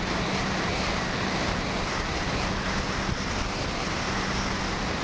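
Snowmobile riding steadily along a trail: a constant engine hum under a loud, even rushing noise that does not change.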